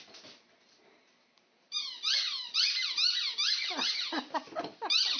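A yellow Labrador chewing a rubber ring squeaky toy. After a quiet start, a quick run of squeaks begins about two seconds in, two or three a second, each rising then falling in pitch.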